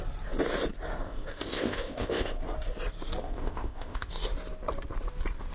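Close-miked eating: thick noodles slurped off chopsticks and chewed, with wet mouth noises and small clicks. The loudest slurps come about half a second in and again around one and a half to two and a half seconds in.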